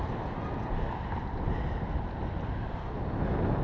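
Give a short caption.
Wind buffeting the microphone of a camera riding on a moving bicycle, over steady city traffic noise.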